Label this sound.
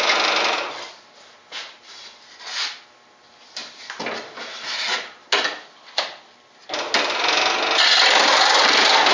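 saw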